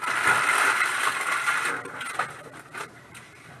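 Hands clearing empty foil trading-card pack wrappers and cards off a table mat: a dense crinkling, scraping rustle for about two seconds, then scattered lighter scrapes and taps.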